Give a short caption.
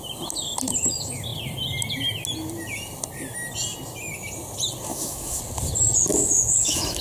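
Several wild birds singing and calling, a busy spring chorus of chirps and warbles, over a steady low rumble.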